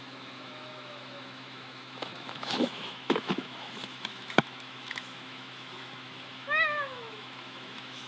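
Domestic cat meowing to be let out of a closed room: faint meows early, then one clear meow falling in pitch about six and a half seconds in. A cluster of loud knocks and scuffs comes about two and a half to three and a half seconds in, with a single sharp click just after.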